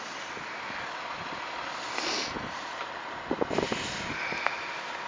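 A Ford Expedition fire chief's SUV pulling slowly away, its engine running over a steady outdoor vehicle hum, with a brief swell in the noise just before two and a half seconds in. A cluster of short knocks follows about three and a half seconds in.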